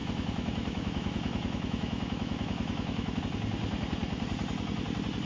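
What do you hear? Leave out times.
A band sawmill running steadily as a long squared timber is fed through its vertical blade to rip a board. It makes a continuous, even machine drone with a fast, regular pulse and no pauses.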